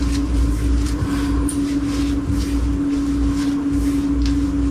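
Soft, faint rustles and pats of hands rolling and pressing slightly sticky bread dough on a countertop, over a steady low hum.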